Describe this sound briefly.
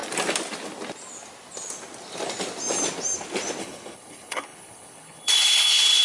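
A loaded garden cart rattling and clattering as it is pulled over a gravel path.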